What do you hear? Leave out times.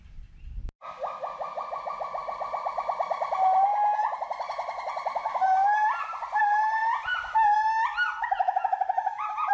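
A primate's long loud calling bout.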